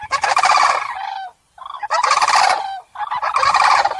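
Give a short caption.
A flock of common cranes calling, with many loud calls overlapping.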